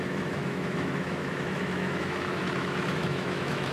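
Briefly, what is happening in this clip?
Model train running along the layout's track.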